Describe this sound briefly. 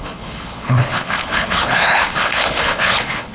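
Fillet knife scraping and tapping on a plastic cutting board as it rides between a crappie fillet's skin and meat.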